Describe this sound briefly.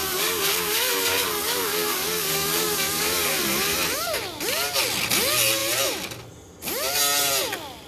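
Angle grinder grinding down a cured fiberglass mat-and-resin repair on a fiberglass car hood.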